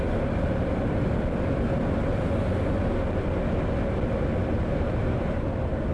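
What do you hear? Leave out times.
Motorcycle engine running at road speed, with wind rush over the rider's microphone.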